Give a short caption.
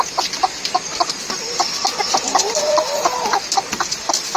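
Chickens clucking.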